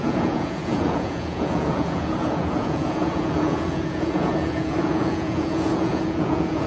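Schiess 22DE200 vertical boring mill running with its large table turning: a steady mechanical drone, with a humming tone that comes up more strongly after a couple of seconds.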